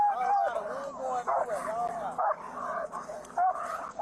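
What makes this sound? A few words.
dog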